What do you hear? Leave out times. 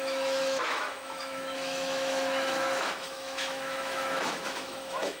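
Steady machinery drone with a constant hum aboard a fishing vessel.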